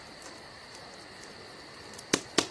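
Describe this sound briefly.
Wood campfire crackling with scattered sharp pops, over a steady high chirring of insects.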